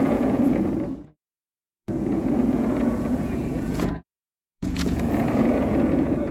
Sound effects > Objects / House appliances
DOORSlid-Samsung Galaxy Smartphone, CU Vinyl Patio Door, Slide Open, Close Nicholas Judy TDC
A vinyl patio door sliding open and closed. Recorded at Lowe's.
close, door, foley, open, patio, Phone-recording, slide, vinyl